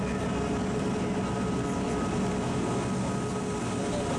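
Diesel cog railway train running steadily, heard from aboard: a constant engine drone with a few steady hum tones over the rumble of the wheels and rack.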